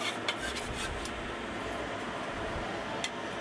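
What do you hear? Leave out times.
A cleaver knocks and taps on a wooden chopping board a few times as large prawns are cut open and handled.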